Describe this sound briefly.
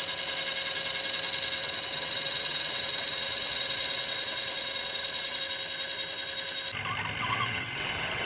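Metal lathe turning a large steel part, the carbide tool cutting with a steady, high-pitched ringing squeal over the machine's running.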